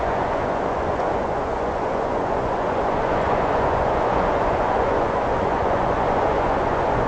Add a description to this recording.
Wind is gelid and powerful, during a winterly break.